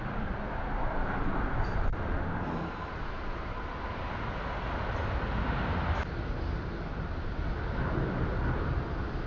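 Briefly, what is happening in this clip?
Road traffic noise.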